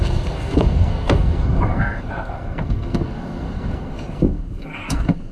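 Pickup truck door being opened and someone climbing into the cab: two sharp clicks of the handle and latch about half a second in, then shuffling and rustling over a low rumble.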